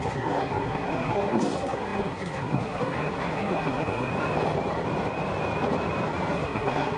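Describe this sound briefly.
Sanyo Electric Railway electric train running, heard from inside the car: steady wheel-on-rail noise with a faint high whine and occasional clicks.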